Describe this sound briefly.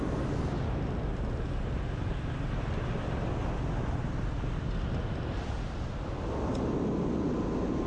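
Paramotor in flight with its two-stroke engine throttled back to idle, under heavy wind rush on the microphone. The noise is loud and steady throughout.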